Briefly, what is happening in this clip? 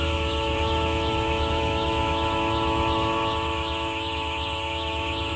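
Diesel locomotive air horn sounding one long, steady multi-note chord, with a regular low pulsing underneath, from a vintage vinyl railroad recording.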